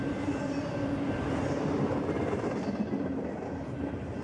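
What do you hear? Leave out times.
Double-stack container well cars of a freight train rolling past.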